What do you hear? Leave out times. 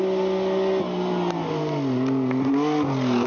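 Rally 4x4's engine running hard at speed as it passes close by on a dirt track.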